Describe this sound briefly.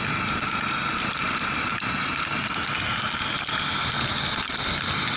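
Motorcycle riding on a wet road in the rain, heard from a bike-mounted camera: a steady hiss with a faint steady whine, dotted with many irregular sharp ticks of raindrops striking the camera.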